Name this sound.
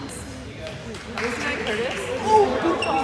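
ball bounce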